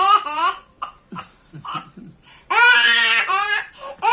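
A toddler girl's high-pitched laughing squeals, in three bursts: one at the start, a longer one about three seconds in, and a short one near the end.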